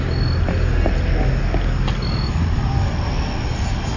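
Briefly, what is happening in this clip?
Outdoor night ambience picked up by a phone's microphone while walking.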